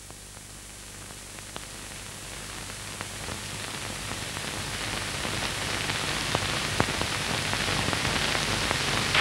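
Steady rushing hiss that swells gradually louder, with a few faint clicks scattered through it.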